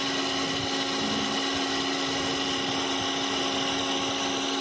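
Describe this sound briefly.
Electric wood lathe running steadily with a steady motor hum, while a hand-held chisel cuts the spinning wooden spindle with a continuous hiss.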